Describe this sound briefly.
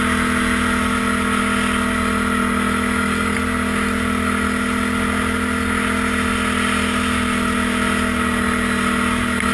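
ATV engine running at a steady cruising speed.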